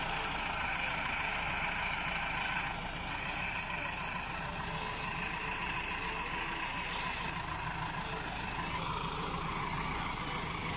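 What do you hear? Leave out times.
Massey Ferguson 385 tractor's diesel engine running under load as it pulls a laser land leveler through dry soil. The tone and loudness change abruptly a few times.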